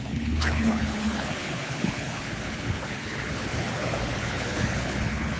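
Small waves washing onto a pebble beach, with wind noise on the microphone and a low steady engine hum underneath.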